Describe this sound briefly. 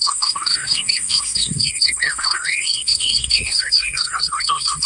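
Many birds chirping and calling over a steady, rapid high-pitched pulsing and a constant high hiss: a tropical outdoor chorus of birds and insects.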